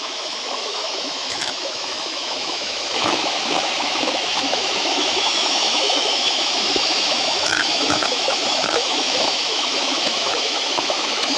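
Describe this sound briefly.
Small forest stream running over rocks.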